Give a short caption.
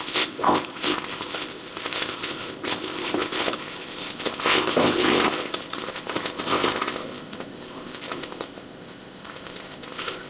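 A crinkly plastic wrapper being unfolded and peeled off a small wrapped cake by hand, crackling and rustling.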